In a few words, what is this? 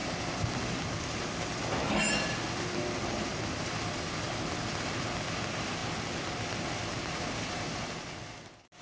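freight cars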